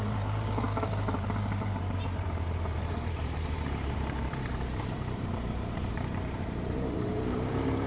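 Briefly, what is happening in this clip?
BMW R1200 GS Adventure boxer-twin engine running steadily under a low rumble while riding slowly in traffic.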